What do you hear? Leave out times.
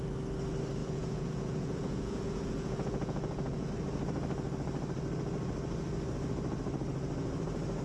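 Helicopter engine and rotor running steadily: a loud, even hum with constant tones that hold without change.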